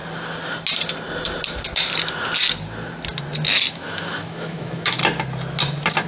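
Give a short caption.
Socket ratchet wrench clicking in short, irregular runs as a 10 mm socket turns the gearcase plug snug, with brief metal clinks of the tool.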